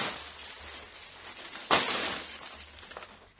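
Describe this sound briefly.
Dry fried kerupuk crackers rustling and crunching against each other in a large plastic bag, with the plastic crinkling, as the crackers are handled and packed.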